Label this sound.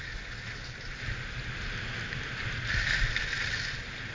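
skis on snow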